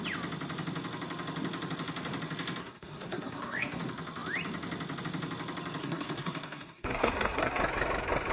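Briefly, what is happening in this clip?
An engine running with a fast, even knocking beat, in the manner of a diesel machine.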